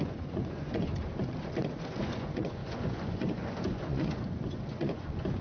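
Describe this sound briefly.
Rain falling, with drops hitting close to the microphone as a dense, irregular run of sharp taps over a deep rumble.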